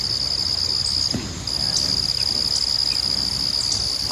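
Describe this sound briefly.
Insects trilling in one steady high-pitched buzz that breaks off briefly a few times, with a couple of faint knocks.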